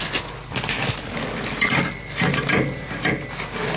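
Scattered light clicks and rustling as a car seat's passenger occupancy sensor, a bladder with its wiring, is fed through the seat's metal spring base and catches on it. There are five or six sharp clicks, the loudest about two seconds in.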